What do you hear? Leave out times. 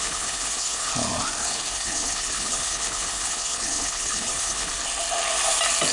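Beef steak searing in butter and olive oil in a cast-iron pan.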